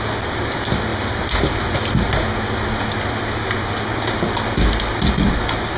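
Scattered clicks and knocks of a laptop being handled: lifted, its charger plug pushed into the back, and set back down on the desk. The loudest knocks come near the end.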